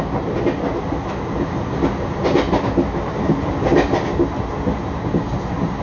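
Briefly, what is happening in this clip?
Passenger train running along the rails, heard from inside the carriage: a steady rumble with wheel clatter.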